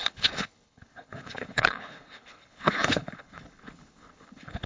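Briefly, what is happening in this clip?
Hands handling a chest-mounted SJ4000 action camera, rubbing and scraping on its body and microphone. The sound comes in irregular bursts of crackling and scraping, with a few sharp knocks.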